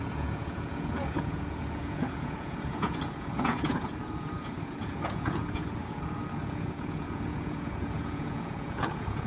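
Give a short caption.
JCB 3CX backhoe loader's diesel engine running steadily while the backhoe arm is worked hydraulically, puffing dark exhaust under load. A few short knocks are heard here and there.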